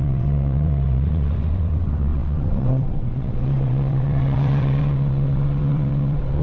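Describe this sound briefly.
Car engine note, heard from inside a car's cabin, rising and falling again and again as the driver accelerates, lifts and changes gear on a twisty climb.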